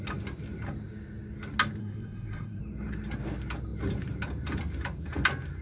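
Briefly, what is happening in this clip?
Scattered metallic clicks and clinks from hand work on a truck's drum-brake assembly.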